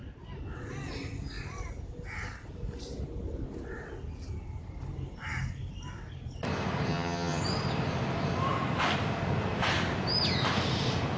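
Outdoor ambience with birds calling: short, harsh calls over a quiet background in the first half. About six and a half seconds in, the sound changes abruptly to a louder, steady hiss with a few sharp clicks and brief whistled chirps.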